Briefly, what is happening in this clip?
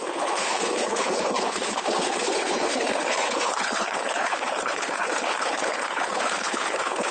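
Plastic toy dump truck dragged on a string over gritty dirt.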